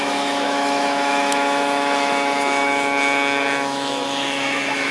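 Radial engine of a giant-scale radio-controlled model biplane running steadily in flight, an even buzzing drone that fades a little about four seconds in.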